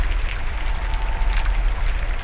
Valparaíso, Chile - Containers, Valparaiso Coast
Valparaíso Region, Chile